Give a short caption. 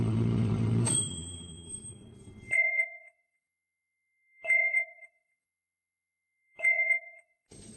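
Sunbeam microwave oven running with a steady low hum.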